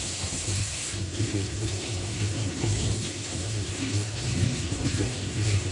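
Kitchen tap running steadily into a sink while hands are rinsed under it; the water cuts off suddenly at the end.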